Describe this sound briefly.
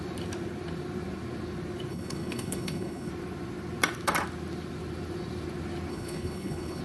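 Small hand wrench and metal parts of a spring-loaded Bijur one-shot lube pump clicking as the cap is undone in a vise: a few light metallic clicks over a steady background hum.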